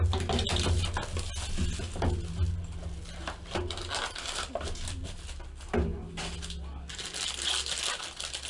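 Plastic and foil wrapping crinkling and tearing as a sealed baseball card box is opened and its foil-wrapped pack unwrapped, with light clicks of the cardboard box being handled. The crinkling is densest near the end.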